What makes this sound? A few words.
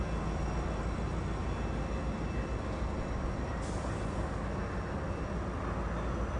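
freight train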